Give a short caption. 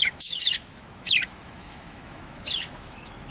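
Male budgerigars chattering: a quick, irregular run of short high chirps and clicks, with a few faint lower whistled glides.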